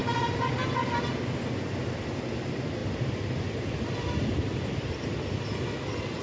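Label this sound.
vehicle horn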